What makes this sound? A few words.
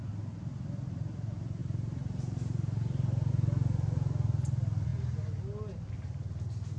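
background noise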